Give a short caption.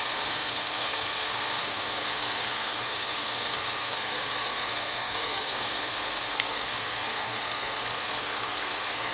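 Pancake batter sizzling in hot oil in a frying pan: a steady hiss that slowly fades.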